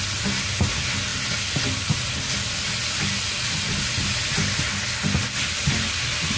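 Diced pork and sliced onion sizzling steadily in hot oil in a nonstick wok as they brown, stirred with a silicone spatula that gives scattered light scrapes and taps against the pan.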